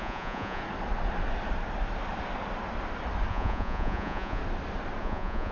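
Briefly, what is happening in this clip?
Boeing 747-400 on final approach, its four jet engines making a steady rumbling noise that swells slightly as it draws nearer.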